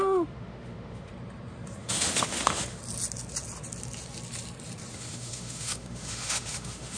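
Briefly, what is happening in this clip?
Small toy packaging being handled and opened.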